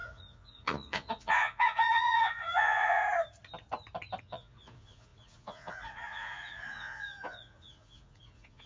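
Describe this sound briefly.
Gamefowl roosters crowing.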